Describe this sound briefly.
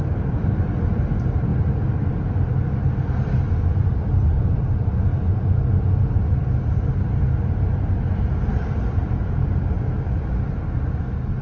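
Car driving along a winding road, heard from inside the cabin: a steady low rumble of engine and tyre noise.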